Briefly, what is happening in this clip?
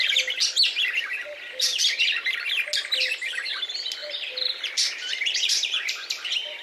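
Parrots chirping and calling in quick, high chirps, with several louder, harsh calls among them.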